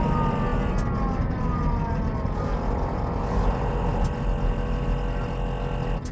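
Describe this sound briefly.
Roborace DevBot electric race car's drivetrain whine, several tones gliding steadily down in pitch as the car slows to a stop, over road and wind noise.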